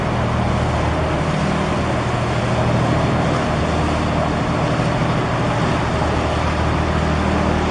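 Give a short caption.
A 330-metre container ship's engine droning low and steady as the ship passes close by, under a rushing hiss of water and wind.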